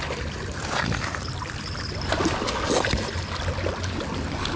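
Hooked spotted bass thrashing and splashing at the surface near the bank as it is reeled in on a spinning rod, over a steady noisy rush with low rumble; a few sharp splashes or knocks stand out about halfway through.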